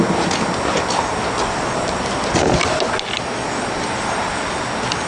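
Steady outdoor background hiss, with a brief cluster of sharp clicks and knocks about two and a half seconds in, handling noise from the camera being picked up and moved.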